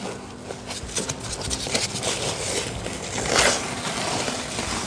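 Waterlogged, rotted floor insulation in a Porsche 928's passenger footwell being ripped and scraped off the floor pan by gloved hands: rough tearing, crinkling and scraping, loudest in one burst about three and a half seconds in.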